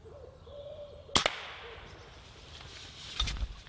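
A pigeon cooing faintly, then about a second and a half in a single sharp crack from a silenced, firearms-rated Theoben Rapid .20 air rifle firing, fading away over about a second. Near the end a low rumble sets in.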